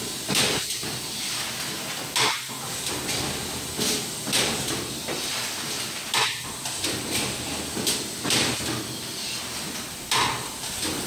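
DPP-140 flat-plate blister packing machine running: a sharp clack about every two seconds as it cycles through its strokes, with lighter clicks in between, over a steady mechanical running noise.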